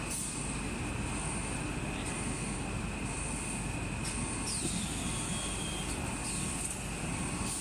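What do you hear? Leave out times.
PE stretch film production machine running.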